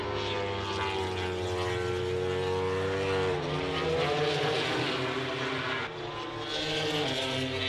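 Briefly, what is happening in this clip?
MotoGP racing motorcycles at speed, their four-cylinder engines sweeping up and down in pitch as they pass and shift gears, over a steady low drone.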